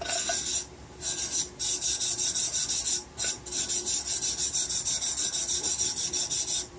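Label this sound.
rubbing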